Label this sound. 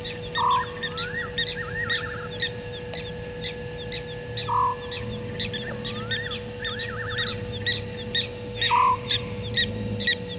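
bird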